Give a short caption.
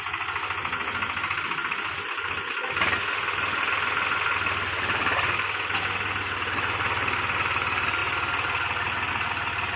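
Swaraj 735 FE tractor's diesel engine running steadily under load while it pulls a trailer through deep mud.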